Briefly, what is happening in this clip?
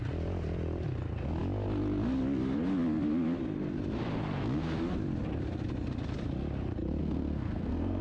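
Husqvarna motocross bike's engine heard on board, revving up and dropping back again and again as the throttle is opened and shut around the track, with short dips when it is shut off.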